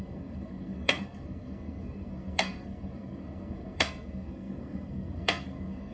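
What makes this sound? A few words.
metronome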